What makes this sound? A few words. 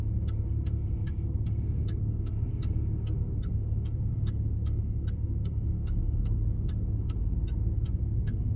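turn signal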